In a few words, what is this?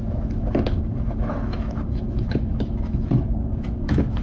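card box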